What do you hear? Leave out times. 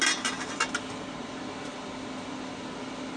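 Induction cooktop running under a steamer pot with a steady hum and low drone.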